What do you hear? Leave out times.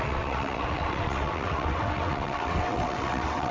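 Tokyo Metro Chiyoda Line subway train running, heard from inside the car: a steady rumble of wheels on rail under a motor whine that slowly shifts in pitch.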